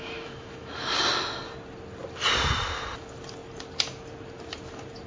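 A person sighing: two breathy exhalations, the second heavier with a puff of breath on the microphone, followed by a single light click.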